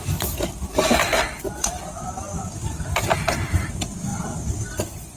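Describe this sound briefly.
Scattered light metallic clicks and taps as hands handle parts on an open Mercedes 500E V8 cylinder head, among the exposed bucket-type hydraulic tappets.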